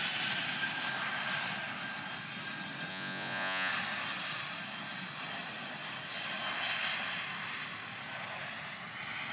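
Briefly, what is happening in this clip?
Jet airliner engines running on a runway: a steady whine with several tones that slowly fall in pitch as the jet moves away.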